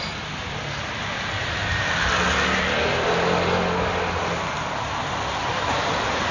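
A motor vehicle passing on a rain-wet street: a low engine hum with tyre hiss that swells about one and a half seconds in and then slowly fades.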